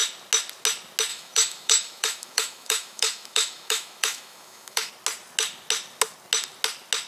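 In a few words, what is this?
hammer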